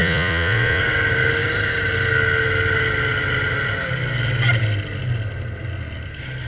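Snowmobile engine under the rider, its pitch dropping and its sound fading as the sled slows to a stop, settling to a lower, quieter run in the second half. A brief click a little under five seconds in.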